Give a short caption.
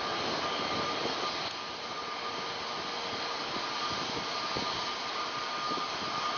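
Twin GE90 jet engines of a Boeing 777-300ER running on the runway.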